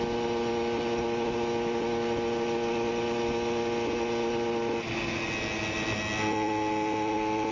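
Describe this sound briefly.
Simson moped's two-stroke single-cylinder engine under way, its pitch rising as it accelerates.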